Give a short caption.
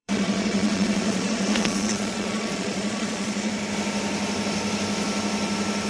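Steady machine hum of electric motors in a water-treatment plant, with a strong low tone under an even rushing noise.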